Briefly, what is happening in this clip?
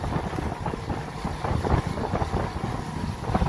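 Pontoon boat under way, its motor running steadily beneath wind buffeting the microphone and the rush of water.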